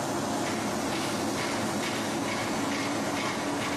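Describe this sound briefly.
Aluminium rod rolling mill running with a steady, dense mechanical noise and a low hum.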